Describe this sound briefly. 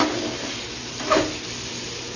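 Chicken pieces frying in masala in a pan with a steady sizzle.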